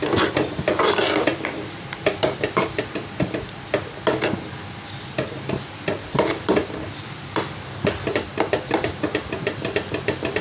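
Spoon stirring a thick mango and cornflour pudding in a non-stick pot, with irregular clicks and knocks of the spoon against the pot. The mixture is being stirred without pause so the cornflour cooks and does not stick to the bottom.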